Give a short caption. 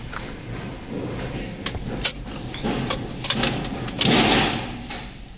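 Hands handling a plastic megaphone and its battery holder: a series of sharp plastic clicks and knocks.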